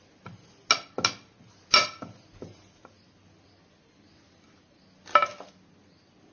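Wooden rolling pin knocking and clinking against a round metal rolling board while a paratha is rolled out: a few sharp, ringing clinks about one and two seconds in, and another cluster near the end.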